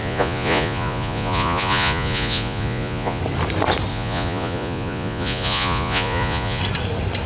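Footsteps scuffing on wood-chip mulch and light rustling as the legs of a metal garden arch are set into holes in the ground. The noises come in a few short clusters, the loudest about a third of the way in and again about two thirds of the way in.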